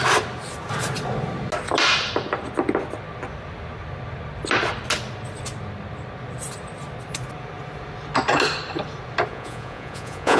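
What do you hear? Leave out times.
Japanese-style handsaw cutting the protruding end of a wooden dowel handle flush.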